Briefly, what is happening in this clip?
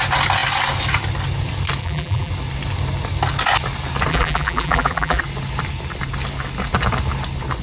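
Small kitchen handling sounds.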